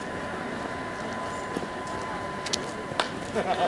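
Indistinct talk from players and spectators at an outdoor softball field over a steady faint whine. There are a couple of sharp clicks about three seconds in, and louder voices near the end.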